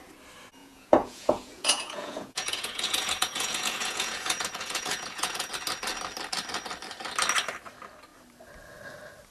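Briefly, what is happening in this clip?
Stainless steel screw-type idiyappam press being worked by hand: a few metal knocks.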